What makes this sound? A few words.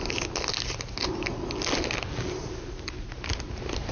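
plastic sleeve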